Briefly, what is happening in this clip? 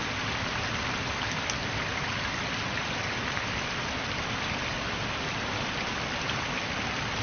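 Shallow stream water rushing steadily over its bed, with a few faint clicks now and then.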